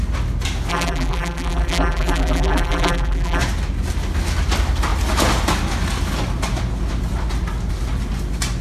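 Entlebucher puppies scuffling about: irregular light clicks and scratches, a little louder about five seconds in, over a faint low steady hum.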